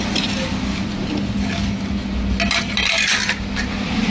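Sharp clinks and knocks of a spoon and stone pestle against a clay mortar and the countertop while red chillies are tipped into the mortar, with a cluster of clinks about two and a half seconds in. A steady low hum runs underneath.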